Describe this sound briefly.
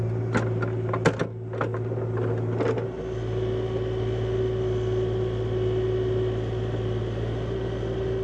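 Diesel engine of a Kubota mini excavator running steadily under load while its bucket digs and dumps dirt in a trench.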